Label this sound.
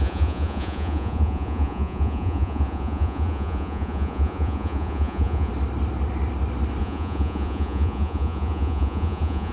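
diesel locomotive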